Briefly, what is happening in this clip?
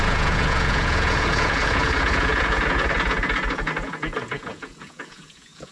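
Massey Ferguson tractor's engine running loudly with smoke from its exhaust stack.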